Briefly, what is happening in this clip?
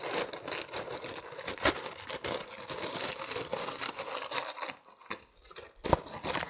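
Tissue paper rustling and crinkling as it is unfolded and pulled back by hand, with many small crackles and a couple of brief quieter pauses.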